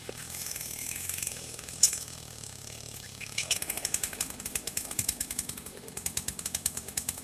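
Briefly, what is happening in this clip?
Suzuki Max R 100 two-stroke engine on a homemade mini tiller, running with a fast, even beat as it drives the rotary tines through chains.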